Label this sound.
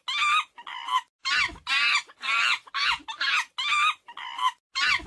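animal calls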